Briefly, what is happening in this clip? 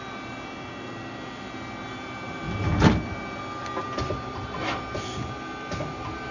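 Mazak SQT-100MY CNC turn-mill lathe humming steadily at rest.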